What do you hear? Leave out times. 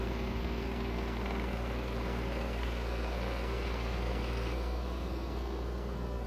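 Kubota U35-4 mini excavator's diesel engine running steadily, heard close by as the machine sits still.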